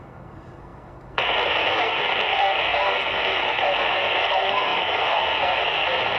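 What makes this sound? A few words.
train horn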